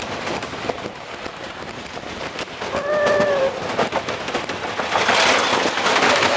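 Wooden roller coaster train rattling and clacking along its wooden track in a fast run of clicks, louder over the last couple of seconds. Riders scream briefly about two and a half seconds in and again near the end.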